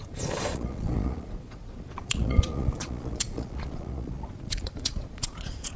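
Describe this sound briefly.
Close-up eating sounds.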